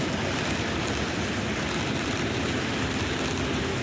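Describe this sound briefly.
N scale model trains running, a steady whir of small motors and wheels rolling on rail.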